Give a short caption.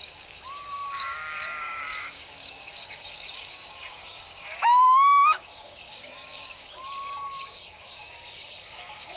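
Little owl (Athene noctua) calling.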